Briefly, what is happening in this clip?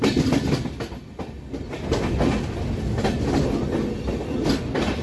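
Passenger train running along the track, heard from an open coach doorway: a steady rumble with an irregular run of sharp clacks as the wheels pass over rail joints.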